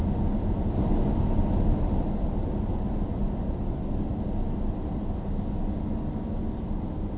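Steady low rumble of a car on the move, engine and tyre noise together with a faint steady hum, getting a little quieter through the second half.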